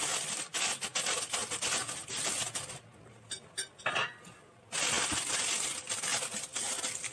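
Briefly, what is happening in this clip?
Aluminium foil crinkling as it is spread and pressed down over a pot, in two long crackling stretches. A few light clinks come before it, and a single sharp clink between the two stretches is the loudest sound.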